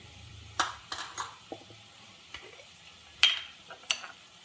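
Wooden spatula stirring a spinach and corn mixture in a pan, knocking and scraping against the pan several times, the loudest knock a little past the middle.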